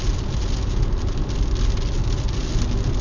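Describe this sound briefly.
Car cabin road and engine noise while driving at speed.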